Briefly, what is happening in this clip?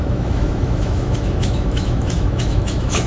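Grooming scissors snipping through a dog's head hair.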